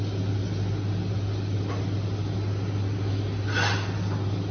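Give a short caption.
Steady low mechanical hum.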